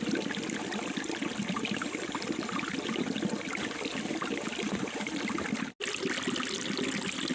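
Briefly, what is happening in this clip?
Water of a stream running steadily.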